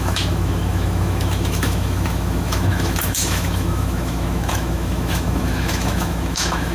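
Butter slime kneaded and pressed by hand against a tabletop: irregular small clicks and pops as air is squeezed out of the slime, a few louder ones scattered through, over a faint steady hum.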